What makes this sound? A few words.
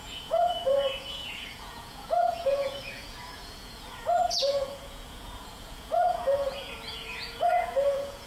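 cuckoo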